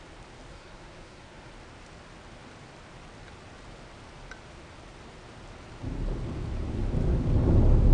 ex Soviet military base, Vogelsang - inside building during thunderstorm
seeking shelter inside building, during thunderstorm
(SD702, MKH8020)